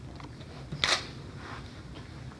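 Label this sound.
camera shutter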